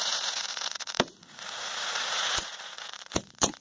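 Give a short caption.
Aerial fireworks going off close by: an irregular series of sharp bangs, some in quick clusters, with three stretches of hissing between them.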